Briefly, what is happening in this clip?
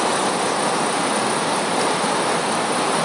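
Rushing floodwater of the swollen Passaic River, heard as a steady, even rush of noise.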